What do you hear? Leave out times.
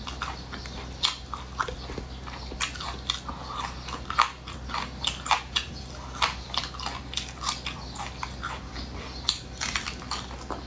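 Close-miked eating.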